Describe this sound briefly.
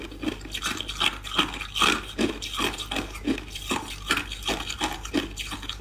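Hard ice cubes being bitten and chewed.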